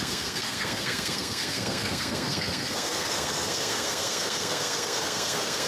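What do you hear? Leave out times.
Loud, steady rumbling and rattling of heavy plant at a rock-processing site: an excavator tipping rock into a feed hopper, with the feeder and conveyor running.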